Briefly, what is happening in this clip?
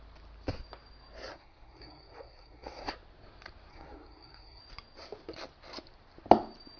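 Close-miked eating sounds: mouth noises of picking braised crucian carp off the bones, with scattered clicks of wooden chopsticks against the fish and plate.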